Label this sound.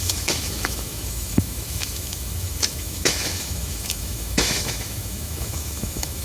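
handling noise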